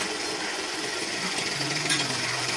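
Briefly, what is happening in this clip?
A machine running steadily with a fast rattle, with a few sharp clicks over it.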